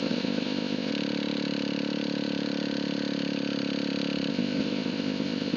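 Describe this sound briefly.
Small two-stroke petrol engine of a large-scale RC Baja buggy running steadily.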